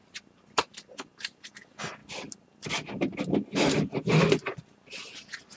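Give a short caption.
Trading cards being handled and sorted by hand: scattered clicks, taps and rustles of card stock.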